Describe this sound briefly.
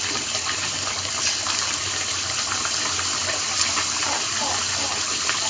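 Paneer kofta balls deep-frying in hot oil: a steady sizzle and bubbling that grows slightly louder as more koftas go into the pan.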